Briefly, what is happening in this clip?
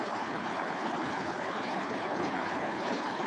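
A creek in flood after heavy rain: muddy floodwater rushing steadily over rocks and across a dirt track.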